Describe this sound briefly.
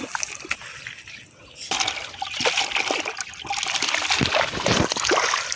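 Hands splashing and sloshing in shallow muddy paddy water while groping for fish, in irregular bursts with small drips and trickles.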